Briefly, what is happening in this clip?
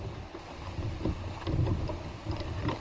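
Irregular low thumps and rumble of a canoe being carried overhead along a portage trail: footfalls and the hull jostling on the carrier's shoulders, picked up by a camera riding on the canoe, with some wind on the microphone.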